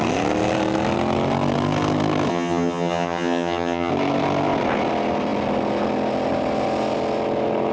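Pontiac GTO drag car's V8 launching at full throttle, its pitch climbing steeply with two upshifts, about 2.1 and 4.5 seconds in, each marked by a sudden drop, then holding high as it runs down the strip with a second car racing alongside.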